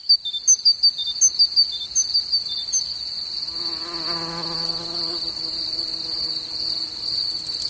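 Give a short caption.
Meadow insect soundscape.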